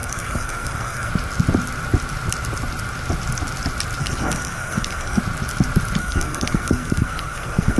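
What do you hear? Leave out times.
Underwater sound picked up by a diver's camera: scattered faint clicks and crackles with low thumps of water movement, over a steady high hum.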